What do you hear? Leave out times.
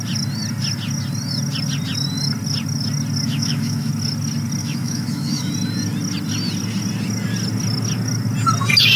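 Unidentified birds calling.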